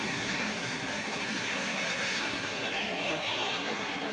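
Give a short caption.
An express passenger train passing through the station at speed.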